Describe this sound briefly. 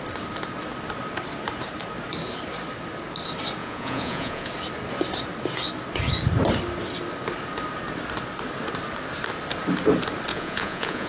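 A utensil stirring cake batter in a bowl: irregular light clicks against the bowl with short scraping passes, the batter being mixed.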